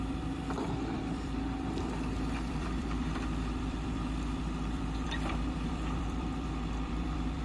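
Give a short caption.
Caterpillar 434E backhoe loader's diesel engine running steadily under load while its backhoe bucket digs rocky soil.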